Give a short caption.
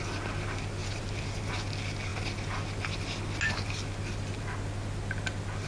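Small screwdriver turning the idle needle screw in a model glow engine's carburettor: faint metal clicks and scrapes.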